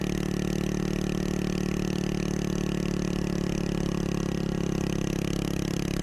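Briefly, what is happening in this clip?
Honda Monkey 125's air-cooled single-cylinder four-stroke engine running under way at steady revs.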